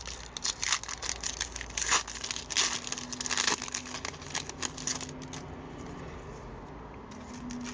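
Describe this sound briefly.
Foil wrapper of a 2017-18 Upper Deck Series One hockey card pack being torn open and crinkled by hand.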